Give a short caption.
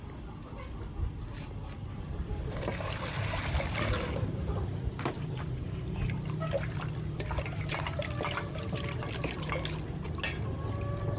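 Green onions being washed by hand in a stainless steel bowl of water: sloshing, trickling and small splashes.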